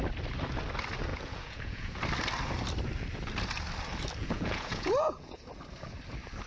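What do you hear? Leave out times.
Mountain bike descending a bike-park trail: wind rushing over the microphone, tyres on dirt and the bike rattling over bumps.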